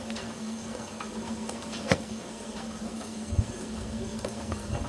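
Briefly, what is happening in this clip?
Hooves of an Oldenburg gelding on the sand footing of an arena as he trots and canters under a rider, with scattered sharp clicks.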